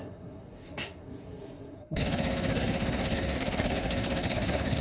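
Two light metal clinks as steel dies are set on a brass plate, then about two seconds in the Baileigh hydraulic shop press starts and runs with a loud, fast, even pulsing as it presses the dies into the brass.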